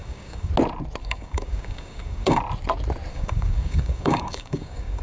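Hand-forged single-bit axe on a new hickory handle chopping a notch into a felled log: three sharp blows about a second and three-quarters apart, each followed by a few lighter ticks.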